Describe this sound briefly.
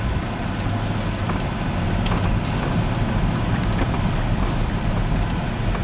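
2005 Corvette Z51's 400 hp LS2 V8 running steadily as the car drives, heard from inside the cabin.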